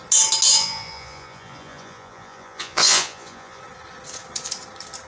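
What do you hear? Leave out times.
Measuring spoons knocking against a stainless steel mixing bowl.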